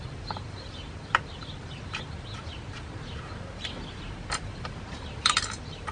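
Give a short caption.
Small Torx screwdriver driving the tiny screws back into a TomTom Rider 400 sat nav's metal side panels: scattered light clicks and taps of the tool on the screws and case.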